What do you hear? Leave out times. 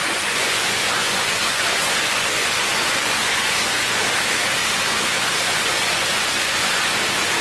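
Pancake batter sizzling steadily in a buttered non-stick frying pan on low heat, the bubbling sound that shows the pancake is ready to be turned.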